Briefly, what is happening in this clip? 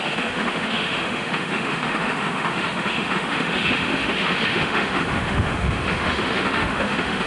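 Steam-hauled passenger train passing, its wheels clattering over the rail joints, the sound growing steadily louder as the coaches roll by.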